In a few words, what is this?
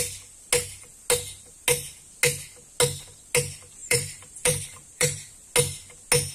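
hammer and chisel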